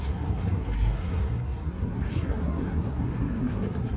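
Outdoor street ambience: a steady low rumble with indistinct voices of people walking past.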